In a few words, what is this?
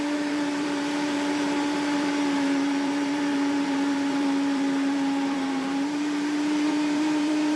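blender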